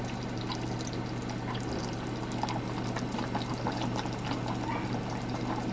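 Pork boiling in a stainless pot, bubbling steadily, with faint scattered clicks of tongs against the meat and pot. A steady low hum runs underneath.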